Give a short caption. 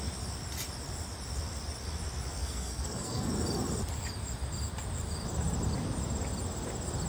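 Insects chirping in high-pitched, pulsing trills over a steady low rumble of background noise.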